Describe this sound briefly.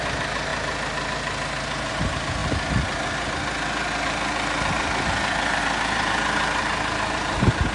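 Backhoe loader's diesel engine idling steadily. Several louder noisy bursts pass over it.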